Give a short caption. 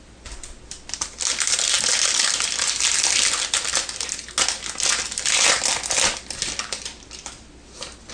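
A trading-card pack wrapper being torn open and crinkled in the hands.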